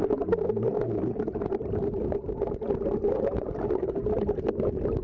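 Rushing stream water heard with the camera submerged: a muffled, steady rumble and hum, with many small clicks and ticks from bubbles and current around the rocks.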